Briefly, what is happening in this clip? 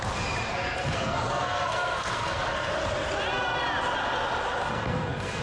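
Badminton doubles rally in a large hall: sharp strikes of rackets on the shuttlecock and footfalls on the court floor, over voices in the hall.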